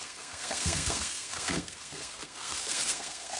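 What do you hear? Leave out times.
Thin plastic bag rustling and crinkling as it is grabbed and pulled out of a cardboard box.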